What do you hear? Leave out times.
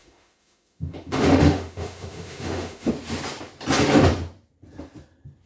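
Groceries being put away in a refrigerator: the plastic lower drawer being slid and packaged food handled.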